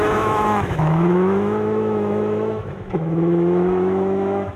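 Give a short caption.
Rally cars running flat out on a loose gravel stage, their engines revving hard and climbing in pitch through the gears, dropping back at each gear change, several passes in turn. Between them comes the noisy rush of tyres on gravel.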